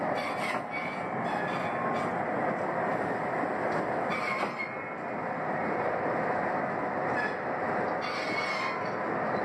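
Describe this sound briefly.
Steam sawmill machinery running.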